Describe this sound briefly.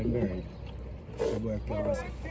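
Untranscribed voices in short broken phrases, over a steady low rumble on the microphone, with a few sharp clicks.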